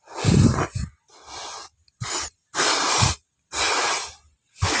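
A hand scraping and sweeping sand off a buried plastic toy in about six short swishes, with gaps between the strokes.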